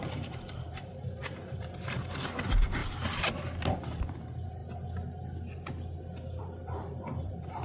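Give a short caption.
Hands handling a plastic CD case and photo cards: sharp clicks, taps and rustling in two busy stretches, with a couple of brief low thumps, over a faint steady hum.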